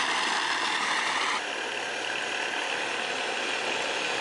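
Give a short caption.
Car engine fitted in a scooter starting suddenly and running loudly while the scooter is ridden, its level dipping and rising as it goes.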